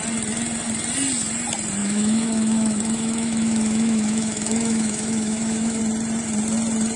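Small single-cylinder engine of a machine on a freshly poured concrete slab, running steadily at constant speed; its pitch wavers briefly a couple of times.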